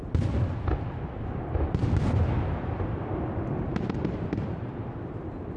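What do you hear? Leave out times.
Aerial firework shells bursting one after another.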